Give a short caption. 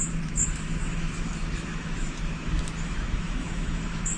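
Songbirds calling.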